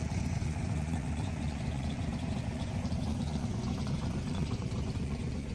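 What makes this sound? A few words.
car engine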